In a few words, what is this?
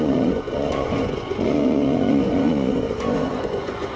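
dirt bike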